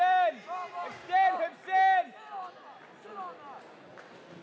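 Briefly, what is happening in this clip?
Gym crowd chatter.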